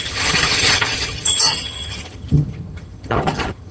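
Clear plastic bag crinkling as it is opened and handled, with one sharp crackle about one and a half seconds in, then two brief softer rustles before it goes quiet.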